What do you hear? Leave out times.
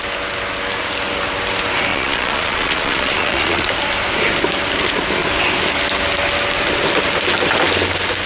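Pancake batter sizzling in a hot frying pan, a steady crackle, while a metal spoon spreads it and knocks lightly on the pan now and then. A faint steady hum runs underneath.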